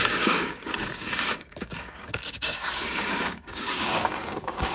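A pile of small costume jewelry pieces, little pearls among them, being sifted and pushed around on a surface: scraping and rattling with light clicks. It is loudest in the first second and a half, then comes in patches with short pauses.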